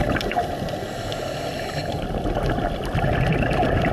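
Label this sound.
scuba bubbles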